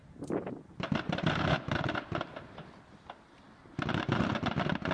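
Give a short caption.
Daytime aerial fireworks going off in repeated volleys.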